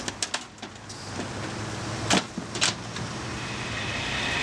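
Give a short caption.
Work-site ambience fading in: a steady vehicle-engine drone that builds and grows louder.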